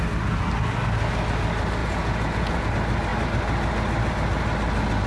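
Heavy truck engine running with a steady low drone.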